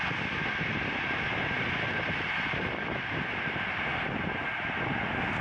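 Distant electric train approaching along the main line: a steady rushing hum with a high, even whine over it, and wind buffeting the microphone.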